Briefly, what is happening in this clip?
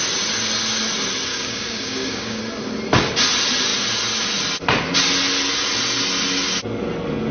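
Loud, steady hiss of compressed air at a tire changer's pneumatic bead breaker as a tire is worked off its wheel.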